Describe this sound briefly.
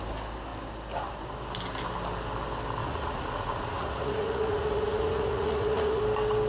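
Metal clinks and knocks from a steel strap clamp and tools being handled on a milling machine table, over a steady machine-shop hum.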